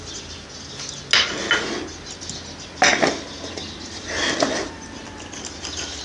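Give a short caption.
Scattered clinks and scrapes of a metal spoon against ceramic bowls while Oreo cream filling is scraped off the cookies.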